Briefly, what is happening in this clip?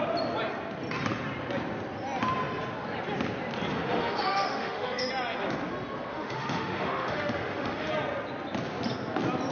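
Basketball game play on a hardwood gym floor: the ball bouncing, sneakers squeaking in short high chirps, and players and spectators calling out, all echoing in the hall.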